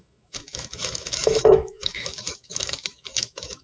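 Wax paper rustling and a stiff flat sheet scraping and tapping against the countertop as it is pressed over gelatin in a mold, in short, irregular bursts.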